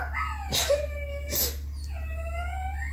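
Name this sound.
dog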